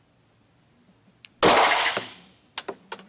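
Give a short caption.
A single shot from a SIG Sauer SP2022 9 mm pistol, ringing briefly off the walls of an indoor shooting range.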